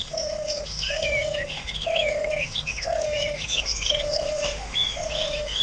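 Outdoor birdsong chorus: many small birds chirping and whistling, over a low cooing note repeated about once a second.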